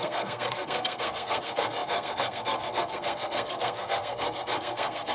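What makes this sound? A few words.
hand saw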